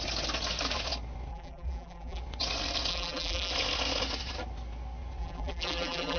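3% hydrogen peroxide poured from a bottle into a stainless steel stock pot, a splashing stream that stops briefly about a second in and again about four and a half seconds in.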